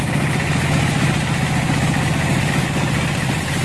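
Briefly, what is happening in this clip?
Band sawmill running with a steady mechanical drone and hiss.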